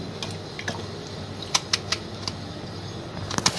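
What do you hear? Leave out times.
Sharp clicks from a kitchen knife cutting crosswise slits into small, firm green aubergines: a few single clicks.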